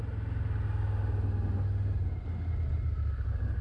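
Can-Am Outlander Max 1000's V-twin engine running at low speed on a dirt track, its note dropping a little past halfway as the throttle eases off.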